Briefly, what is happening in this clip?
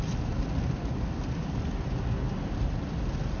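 Steady low rumble of a car driving on a wet freeway, heard from inside the cabin: engine and tyre noise on the rain-soaked road.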